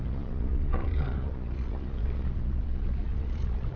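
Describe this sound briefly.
Small boat's engine idling with a steady low hum, under a hiss of wind and water.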